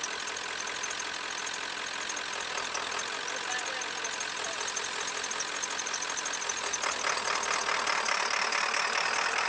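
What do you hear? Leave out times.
1995 Ford F-350 tow truck's 7.3-litre Powerstroke turbo-diesel V8 running after a no-start revival.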